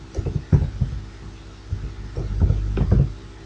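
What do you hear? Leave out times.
Computer keyboard keystrokes, heard as a string of irregular dull knocks, over a steady low electrical hum.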